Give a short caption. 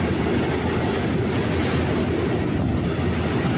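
Intermodal container freight train wagons rolling past at speed: a loud, steady rumble of steel wheels on the rails, with clicks over the rail joints and a faint high wheel squeal.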